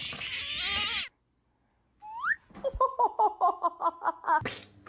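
A dog, seemingly a young puppy, giving a rapid run of short high-pitched whining yips, about six a second for a second and a half. It follows a brief noisy burst with a rising cry.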